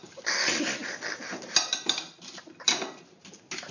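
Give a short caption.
Kitchen knife chopping an onion on a china plate.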